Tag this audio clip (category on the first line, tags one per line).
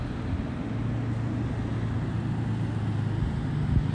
Sound effects > Vehicles
auto
car
city
field-recording
street
traffic